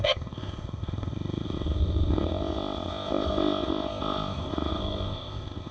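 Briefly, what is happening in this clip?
Off-road motorcycle engine running while being ridden over rough ground, its revs rising and falling again and again.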